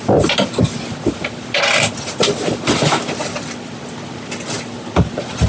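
Hugger-style ceiling fan running with a faint steady motor hum, under scattered light clicks and ticks at irregular intervals.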